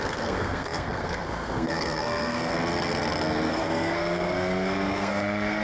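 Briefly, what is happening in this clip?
Yamaha RX-King 135cc single-cylinder two-stroke motorcycle engine accelerating through the gears: the pitch rises, drops back at each gear change, and rises again, several times over.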